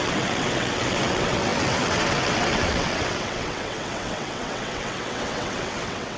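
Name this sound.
surf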